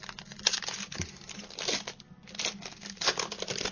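A trading card pack's wrapper being torn open and crinkled by hand, in irregular crackles and rustles as the cards are pulled out.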